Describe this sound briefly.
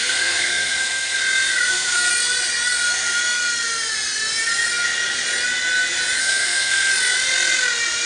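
WLtoy V911 micro RC helicopter's small electric motors and rotors whining steadily in flight, the pitch wavering up and down as the throttle changes.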